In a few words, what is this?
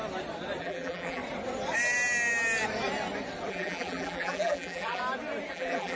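sheep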